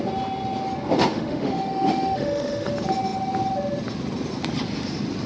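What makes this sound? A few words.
level crossing alarm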